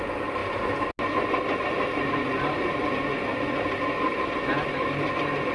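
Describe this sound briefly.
A machine running with a steady hum and whine.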